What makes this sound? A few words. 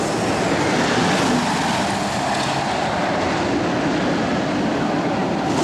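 roller coaster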